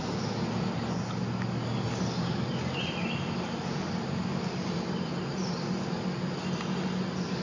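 Outdoor ambience: a steady low hum with faint, short high chirps now and then, and one slightly lower chirp about two and a half seconds in.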